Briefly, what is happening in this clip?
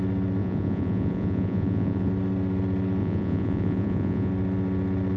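Rans Coyote ultralight's engine and propeller running steadily in cruise flight, heard from inside the cockpit: a loud, even drone that holds one pitch throughout.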